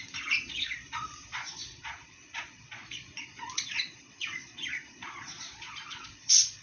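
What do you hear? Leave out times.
Small birds chirping and twittering busily, starting after a moment of silence. A few sharp clicks stand out above them.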